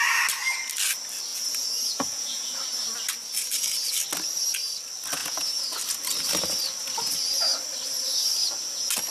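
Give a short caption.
A knife cutting raw peeled yam into chunks, with irregular sharp cuts and taps against the tuber.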